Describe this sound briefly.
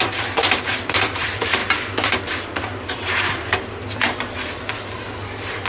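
Wooden spatula tapping and scraping on a flat tawa griddle as a chapati is pressed and turned, in many quick irregular clicks. A steady low hum runs underneath.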